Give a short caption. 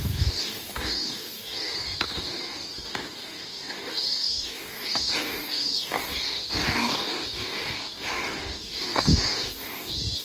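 Cicadas calling in a high-pitched chorus that swells and fades in repeated pulses, with footsteps on a path.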